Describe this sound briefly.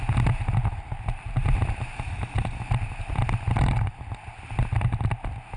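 Wind buffeting a helmet-mounted action camera on a fast mountain-bike descent, with tyres rolling over dirt and gravel and the bike rattling and knocking over bumps.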